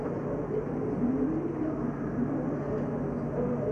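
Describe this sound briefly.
Classroom chatter: several students talking at once in small groups, over a steady low hum.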